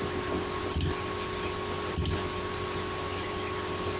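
Computer mouse button clicking twice, faintly, about a second and about two seconds in, over a low steady electrical hum.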